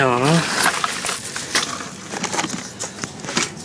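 Handling noise: scattered clicks and rustling as the phone and a hand-held part are moved about close to the microphone, busiest in the first second.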